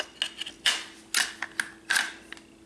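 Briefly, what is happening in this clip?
Metal clicks and clacks of an AR-15's parts as the upper receiver is fitted back onto the lower receiver during reassembly.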